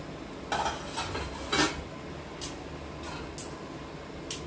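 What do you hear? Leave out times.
Steel kitchen utensils clinking against a pot and plate: a few separate clinks.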